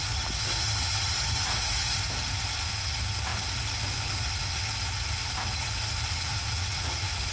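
Gas furnace burners firing with a steady low rumble and hiss, with a few faint ticks. The owner judges that the blower fan is not running.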